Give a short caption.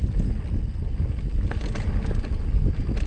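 Mountain bike ridden over a rocky dirt trail: tyres rolling and clattering over rock, with wind on the microphone.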